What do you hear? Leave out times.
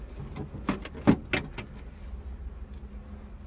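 Handling noises inside a van cab.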